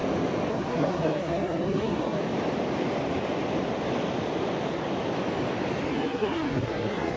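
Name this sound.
noise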